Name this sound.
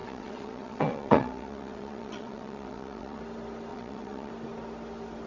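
cake tin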